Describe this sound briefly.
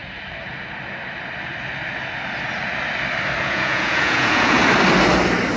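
Engine noise of something passing by.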